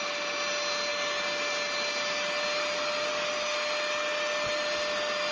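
Small cordless handheld vacuum cleaner running steadily: one even motor whine over a rushing hiss of air.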